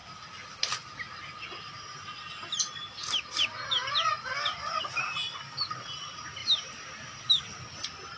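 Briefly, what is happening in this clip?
A flock of native chickens in a pen.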